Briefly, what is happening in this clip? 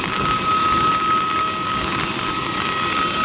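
Jet airliner's turbine whine on the apron: a steady high tone over a low, fluctuating rumble.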